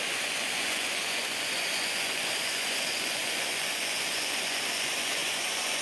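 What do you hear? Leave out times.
Jorge 'Crackling Vulkan' ground fountain firework spraying sparks with a loud, steady hiss shot through with fine crackle.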